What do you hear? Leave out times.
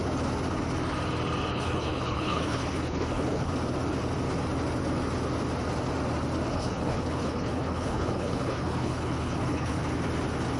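CLAAS Mercator 50 combine harvester running steadily while harvesting wheat: its diesel engine, reel and threshing machinery heard from the driver's open platform.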